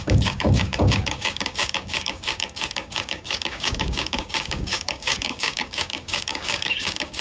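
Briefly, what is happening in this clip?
Plastic trigger spray bottle squeezed over and over, misting water onto caged birds.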